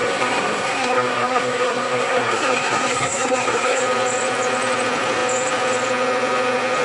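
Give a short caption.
Bridgeport milling machine running, its quarter-inch end mill plunging through a pre-drilled hole and cutting a slot in a 3/16-inch metal plate.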